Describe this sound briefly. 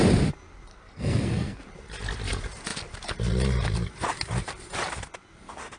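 Large farm animals close to the microphone: two loud, short blasts of breath.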